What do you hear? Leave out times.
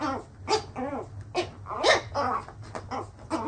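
Puppies barking repeatedly. First a dachshund puppy barks at a toy pig.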